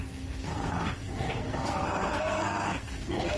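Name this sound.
dog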